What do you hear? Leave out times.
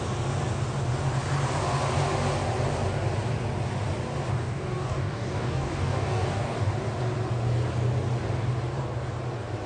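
Pack of dirt late model race cars running laps on a dirt oval, their V8 engines loud and continuous.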